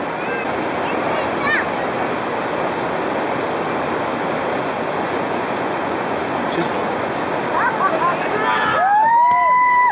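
Steady rushing of river water, then, about nine seconds in, several voices whooping with rising-and-falling 'woo' calls.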